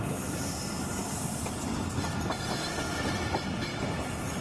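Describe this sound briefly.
Pak Business Express passenger train running along the track, heard from aboard the coach: a steady, loud rumble of wheels on rail with clickety-clack over the joints.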